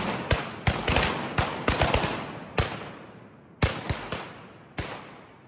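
Volley of shotgun blasts from several hunters firing at ducks overhead: a dozen or more shots in quick, uneven succession, each echoing through the timber, the last one about four and a half seconds in.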